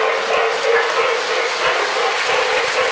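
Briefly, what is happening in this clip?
O gauge toy train running on three-rail track: a steady hum with the continuous clatter of metal wheels over the rails.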